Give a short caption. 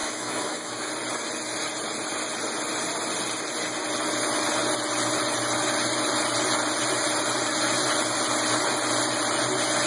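Label printing press running steadily: a continuous machine noise with an even low hum as the printed label web feeds over its rollers.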